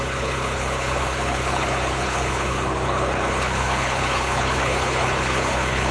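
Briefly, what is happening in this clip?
Small gas engine running a homemade hydraulic log splitter, with oak being split and a few sharp cracks from the wood.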